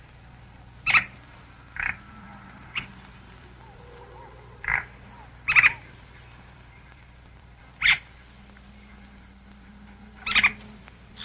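Short, sharp animal calls, about eight of them at irregular intervals, over a faint steady hum.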